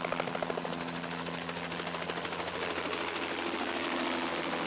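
Light helicopter in flight: the main rotor chops in a rapid, even beat over a steady turbine hum. The chop is strongest in the first second and then settles lower.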